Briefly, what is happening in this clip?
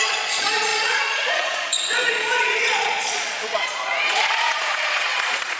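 Basketball being dribbled and bouncing on a hardwood gym floor during play, with players' and spectators' voices calling out across a large hall.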